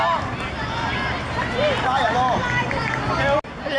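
Several voices shouting and calling out over one another, some of them high-pitched, during a children's five-a-side football game. The sound breaks off abruptly just before the end, then picks up again.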